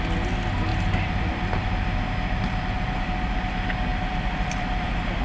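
Steady low mechanical rumble with a faint constant hum through it, and a sharp click right at the start.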